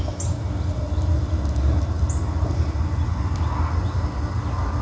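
Outdoor ambience: a low, fluttering wind rumble on the microphone, with two short, high bird chirps about two seconds apart.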